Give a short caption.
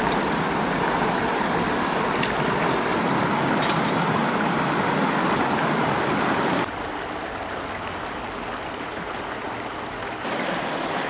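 A shallow stream running over rocks, with cuts between takes.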